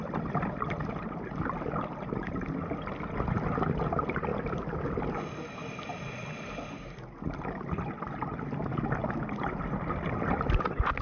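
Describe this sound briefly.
Underwater ambience picked up by a camera moving through the water: a steady crackling, rushing water noise.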